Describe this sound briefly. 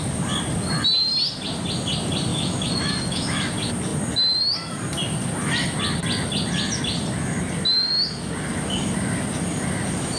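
Oriental magpie-robin calling.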